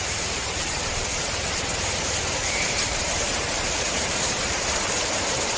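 Steady rushing of a flowing river, an even hiss with no breaks.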